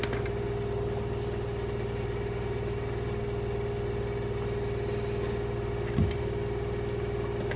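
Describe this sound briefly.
Steady hum of a running kitchen appliance's motor or fan, even in level throughout.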